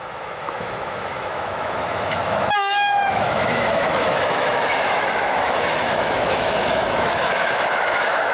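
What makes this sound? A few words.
train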